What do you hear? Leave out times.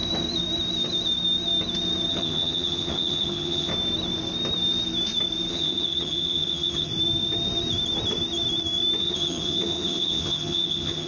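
Norfolk & Western 611 J Class 4-8-4 steam locomotive standing under steam, giving off a steady, high-pitched, slightly wavering whistling whine that slowly sinks in pitch. A low steady hum runs beneath it.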